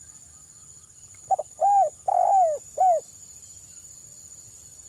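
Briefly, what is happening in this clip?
Spotted dove cooing.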